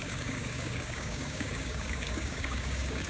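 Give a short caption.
Water from small fountain jets and a rock waterfall splashing steadily into a garden koi pond.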